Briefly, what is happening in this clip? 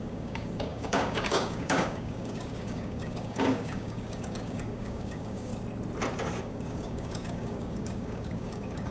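A thin liquid mixture being whisked by hand in a small bowl.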